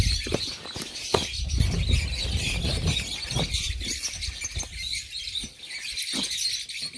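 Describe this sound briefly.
Small birds chirping continuously in the background.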